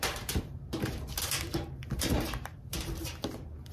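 A tarot deck being shuffled by hand: a run of soft, irregular papery slides and taps of cards, with one louder tap a little past halfway.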